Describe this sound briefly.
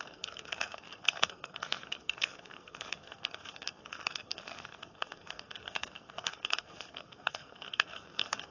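3x3 Rubik's Cube being turned quickly by hand through a repeated sequence of face turns: a fast, irregular run of plastic clicks and clacks as the layers snap round.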